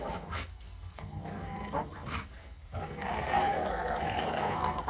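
American Bully dogs growling as they tug at a rope toy, with a longer, louder growl from about three seconds in.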